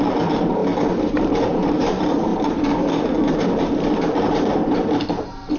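Brother ScanNCut 2 (CM350) cutting machine running a cut: its motors whir steadily as the blade carriage and mat move, cutting shapes out of designer paper. The sound eases briefly near the end.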